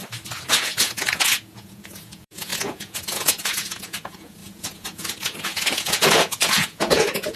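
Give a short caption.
Masking tape being peeled off a freshly spray-painted car grille while the paint is still wet, heard as faint, scattered rips and crinkles.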